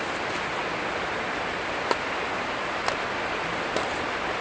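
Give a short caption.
Six Mile Water river flowing: a steady rush of water.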